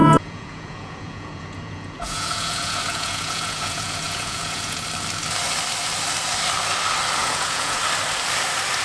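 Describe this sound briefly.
Beef and chopped kimchi sizzling as they are stir-fried in a frying pan and stirred with a wooden spatula.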